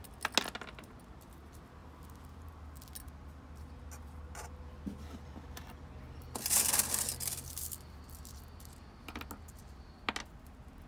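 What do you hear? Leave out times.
Small pebbles clicking against each other as they are handled and set around potted succulents: scattered sharp clicks.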